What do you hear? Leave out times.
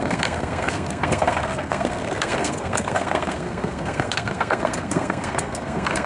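Pigeons cooing over open-air ambience, with scattered sharp clicks and taps from footsteps on stone steps and faint voices in the background.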